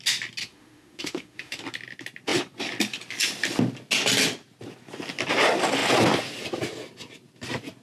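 Cardboard shipping box being cut open with a box cutter and its lid flaps pulled apart: irregular scrapes, clicks and rasping cardboard, with the longest rasps about three and a half and five and a half seconds in.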